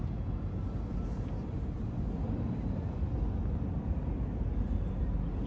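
Steady low rumble of outdoor city background noise, even throughout with no distinct events.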